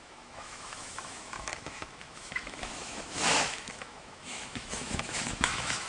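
Russian toy terrier puppy's paws tapping and scrabbling in short scattered bursts. About three seconds in comes a louder brief rustle as the puppy brushes against the camera.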